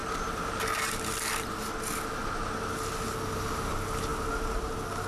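Steel shovels scraping and scooping loose hot asphalt a few times about half a second in, over the steady running of diesel road-roller engines.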